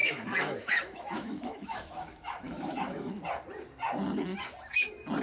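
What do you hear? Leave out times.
Young American Pit Bull Terrier growling in short, irregular bursts through a grip on a bite jacket as it tugs.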